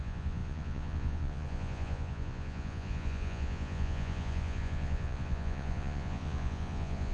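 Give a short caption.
Kawasaki Ninja 650 parallel-twin engine running under way.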